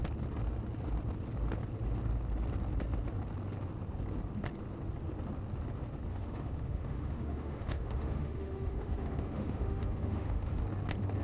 Red River St, Austin, TX, USA - USA Luggage Bag Drag #10 (Night)
Recorded as part of the 'Put The Needle On The Record' project by Laurence Colbert in 2019.
Texas, United States, 1 October 2019